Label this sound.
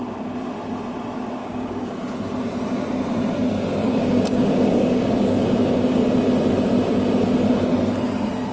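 freezer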